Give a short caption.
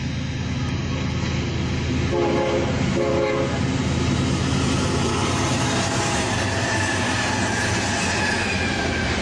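BNSF diesel freight train approaching, its engine rumble growing steadily louder.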